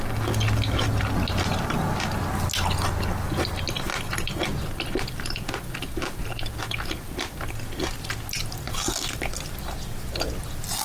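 A person chewing food, with many small, quick mouth clicks and smacks over a low steady hum.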